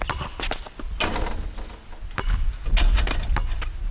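A basketball striking the hoop, then bouncing again and again on an asphalt court as it is dribbled: a run of sharp, irregular knocks over a steady low rumble.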